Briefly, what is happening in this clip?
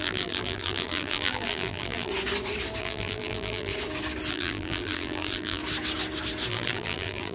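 Hand-sanding the wooden top of a cable spool: rapid back-and-forth rasping strokes of sandpaper on wood.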